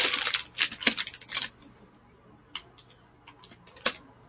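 Crunching and chewing of a hard frozen grape close to the microphone: a dense crackle at the start, thinning after about a second and a half to a few scattered sharp clicks.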